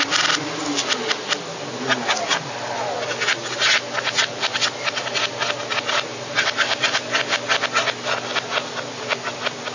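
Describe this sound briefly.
Fat black paint marker scratching and squeaking across a smooth white wall in quick strokes as a graffiti tag is written, many short scratches over a steady low hum.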